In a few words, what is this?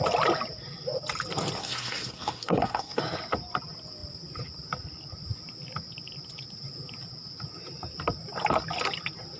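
pouring water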